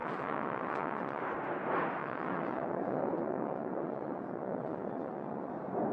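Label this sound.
jet aircraft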